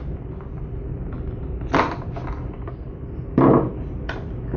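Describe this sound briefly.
Sharp handling clicks and knocks, three louder ones with lighter ticks between, from hands working rubber fuel lines off a backpack blower's carburetor. A low steady hum runs underneath.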